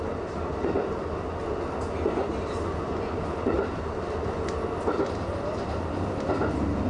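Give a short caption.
Resort Asunaro HB-E300 series hybrid railcar running along the track, heard from inside: a steady low running hum with wheels clicking over the rail joints.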